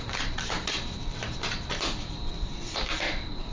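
A deck of tarot cards being shuffled in the hands: a run of irregular, crisp card clicks and slaps.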